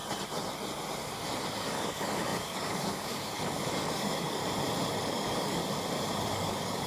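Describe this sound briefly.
High-pressure sewer jetter blasting water through a LaserJet drain-cleaning nozzle into a gravel-choked drain: a loud, steady hiss and spray of water, with the jetter's engine running underneath.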